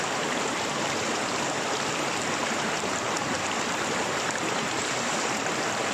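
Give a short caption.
Stream water flowing steadily, an even rushing with no breaks or changes.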